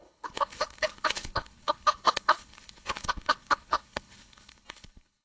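Chicken clucking in a rapid run of short clucks, about five a second, over a low steady hum; it cuts off suddenly about five seconds in.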